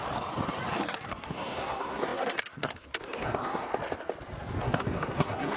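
Skateboard rolling and carving on the concrete of a skate bowl, a steady wheel rumble broken by sharp clacks of the board and trucks. It cuts off abruptly near the end.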